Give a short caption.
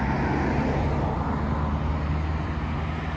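Road traffic on a street: a city bus and cars drive past, their engine hum and tyre noise swelling and fading as each one passes.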